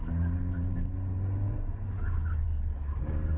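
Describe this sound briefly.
Chevrolet Cavalier's engine heard from inside the cabin, driven hard on an autocross course.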